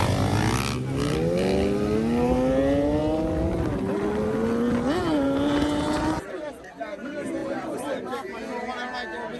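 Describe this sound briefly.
Motorcycle and three-wheeled motorcycle engines accelerating, their pitch climbing again and again as they rev up, with a steady low engine drone in between.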